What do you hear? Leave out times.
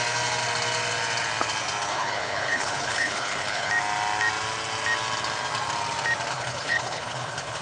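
Quadcopter drone propellers whining, the pitch rising and falling as it manoeuvres.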